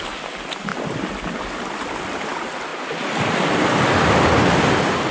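Sea surf washing up a sandy beach, one wave swelling up and falling away about three to four seconds in, with wind buffeting the microphone.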